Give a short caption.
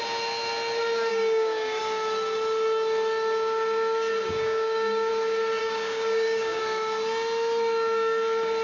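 Bissell PowerForce Compact bagless upright vacuum cleaner running as it vacuums a rug: a loud, steady, high motor whine, its pitch dipping slightly now and then.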